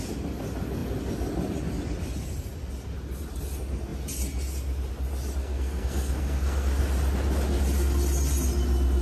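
Freight train passing close by: autorack cars rumbling and rattling over the rails, with a few brief high wheel squeals. A deeper diesel engine drone builds over the last few seconds as a mid-train locomotive comes past.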